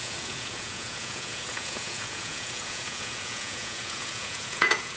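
Tomato sauce with squid sizzling in a frying pan as uncooked rice is poured in from a bowl. A short sharp knock about five seconds in.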